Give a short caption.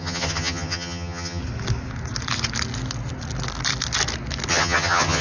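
Crinkly wrapper of a 2007 Topps baseball card pack being torn open and crumpled by hand.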